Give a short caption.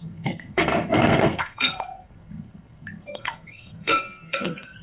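Chicken pieces being mixed by hand in a wet marinade in a glass bowl.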